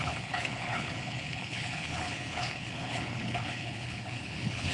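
Food sizzling in a frying pan as it is stirred, a steady hiss with a few faint clicks.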